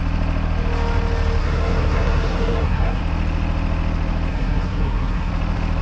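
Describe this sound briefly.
Three-cylinder diesel engine of a John Deere 755 compact tractor running steadily.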